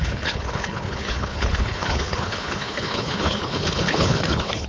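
Live-steam 16mm-scale garden railway locomotive running close by, with a steady steam hiss and scattered clicks from the train on the track. The sound cuts off suddenly just before the end.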